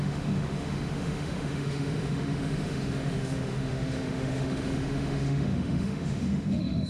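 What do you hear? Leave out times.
Trolza-5275.03 Optima trolleybus running, heard from inside the passenger cabin: a steady hum of the electric drive and road noise, with a faint constant high whine.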